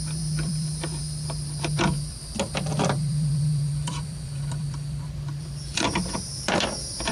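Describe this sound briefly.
Small clicks and rubbing from a stiff wire and twine being handled against a fiberglass boat hull.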